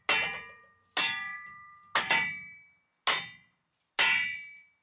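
Hammer blows driving a log down through a Kabin Kindle Quick cast steel kindling splitter, about one a second, with two close together in the middle. Each blow is a sharp metallic clang that rings and dies away. The wood is wet.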